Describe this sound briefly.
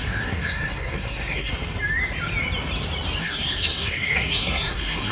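Small songbirds singing.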